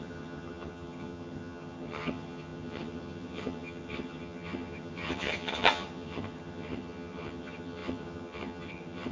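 Close-up chewing and crunching of a mouthful of fresh salad, irregular soft crunches with a louder clatter about five and a half seconds in.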